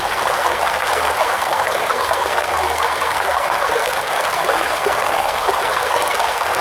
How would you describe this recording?
Flow sound, birds sound, Zoom H2n MS+XY